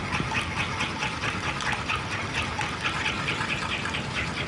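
Metal spoon stirring a warm, thick mixture in a saucepan, scraping the pan in a quick, even rhythm of about four to five strokes a second while egg yolk is drizzled in. The stirring is kept going so the yolk does not curdle.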